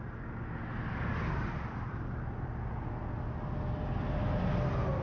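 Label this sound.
truck engine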